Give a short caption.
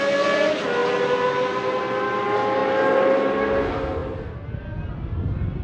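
Cosworth DFV 3.0-litre flat-plane V8 of a Ligier JS11/15 Formula 1 car accelerating hard through the gears, its pitch climbing and dropping back at each upshift.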